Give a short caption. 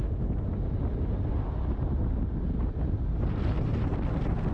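Wind buffeting a camera microphone on a motorcycle at highway speed, over a steady low rumble of engine and road.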